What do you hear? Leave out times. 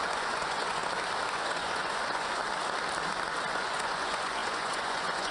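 Studio audience applause.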